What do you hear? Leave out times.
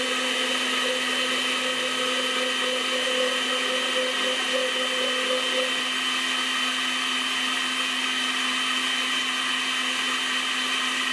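Oster countertop blender running, puréeing chunks of tomato, onion and garlic in water into a smooth liquid.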